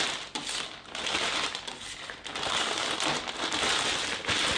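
Plastic zip-lock bag crinkling and rustling as it is sealed and pressed flat around packets wrapped in foil and newspaper.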